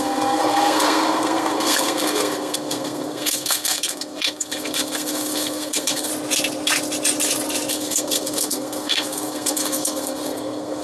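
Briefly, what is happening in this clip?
Steel frame tubes and small cut metal parts of a minibike frame kit clinking and tapping as they are set down one by one on fiberboard, with sharp clicks scattered throughout over a steady low hum.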